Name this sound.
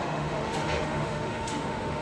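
hand tools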